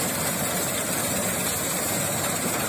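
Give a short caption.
Malkit 997 combine harvester running steadily as its header cuts through dry okra plants: a constant engine and machinery noise with a steady high hiss over it.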